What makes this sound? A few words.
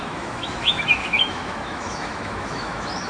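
bird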